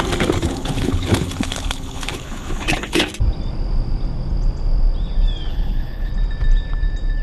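Metal clicks and knocks with rustling as a hunter climbs into a metal tree stand. About three seconds in this cuts off to quiet evening woods: a steady high insect whine with a few short bird chirps.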